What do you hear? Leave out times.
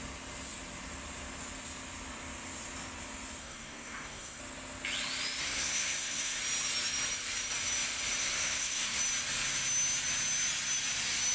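Compressed air hissing from a spray gun as clear coat is sprayed onto a car bumper.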